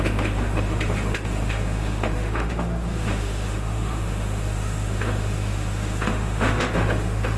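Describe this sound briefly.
Hitachi hydraulic excavator's diesel engine drones steadily, heard from inside the cab, with repeated clunks and knocks as the boom and bucket scoop mud from a ditch and dump it.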